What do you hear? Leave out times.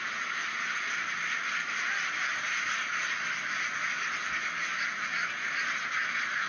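A large flock of domestic ducks quacking all together, hundreds of overlapping calls merging into one continuous chatter that holds steady throughout.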